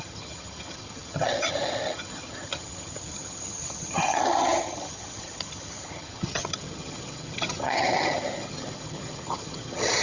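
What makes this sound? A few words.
breathing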